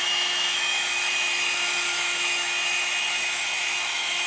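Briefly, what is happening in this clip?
Hot air gun switched on.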